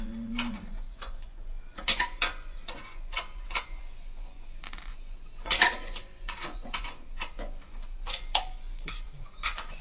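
Irregular metallic clinks and taps of a 13 mm spanner working nuts and bolts while a sheet-metal guard strip is bolted onto a power weeder, with sharper knocks about one and a half and five and a half seconds in.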